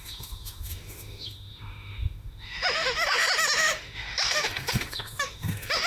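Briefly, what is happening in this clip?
A person laughing in bursts.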